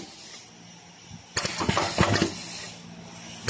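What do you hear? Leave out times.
Automatic eyelet machine punching a shade net's edge and riveting brass eyelets into it.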